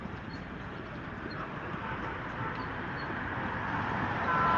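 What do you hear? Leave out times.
Road traffic noise growing steadily louder as a vehicle approaches.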